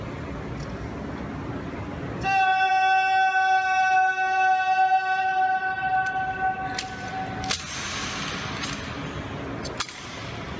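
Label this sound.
honor guard drill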